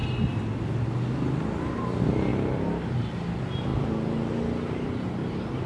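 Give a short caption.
Street traffic: a motor vehicle engine running steadily, with wind noise on the microphone.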